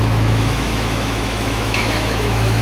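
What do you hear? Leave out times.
Seed-roasting line machinery running: a steady low hum over a broad mechanical rush.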